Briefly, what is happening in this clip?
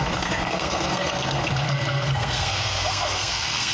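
Mirage volcano show's gas flame jets firing over a deep rumble, with a dense roaring hiss.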